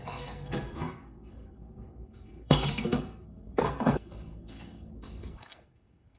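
Cutlery clinking and dishes clattering on a table during a meal, in a few short bursts, the loudest about two and a half seconds in.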